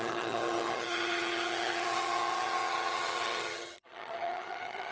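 A single-seater racing car's engine running steadily on the grid. After a sudden cut about three and a half seconds in, several racing cars accelerate through a corner, their engine pitch rising.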